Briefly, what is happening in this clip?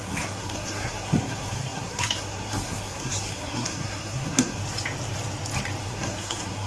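Hands mixing raw squid rings through beaten egg and seasoning in a plastic tub: scattered wet squelches and small clicks. A steady low hum runs underneath.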